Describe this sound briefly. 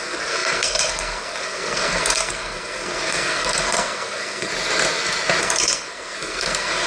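Electric hand mixer running in a stainless steel bowl, its motor humming steadily, with occasional sharp clicks of the beaters against the bowl.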